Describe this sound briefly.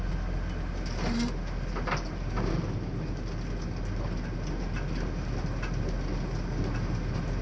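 Tractor engine running steadily under load, heard from inside the cab, together with the clatter of a trailed potato harvester at work.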